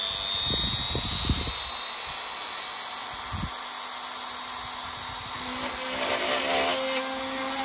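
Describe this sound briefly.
Small handheld rotary multitool running with a fine drill bit.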